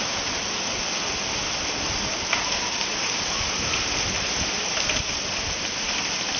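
Heavy rain pouring steadily onto a paved courtyard, an even hiss of downpour.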